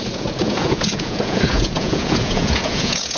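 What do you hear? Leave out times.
Wind buffeting the microphone and water rushing along a small sailboat's hull as it comes about in gusty wind, with scattered knocks and rattles from the rigging and lines.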